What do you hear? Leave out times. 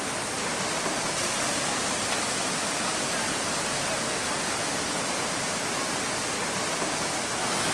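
Waterfall and mountain stream rushing over rocks: a steady wash of white water.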